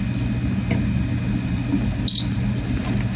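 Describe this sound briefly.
Touch control panel of a Solonsuo ultrasonic cool-mist humidifier giving three short, high beeps, one for each press of its timer button.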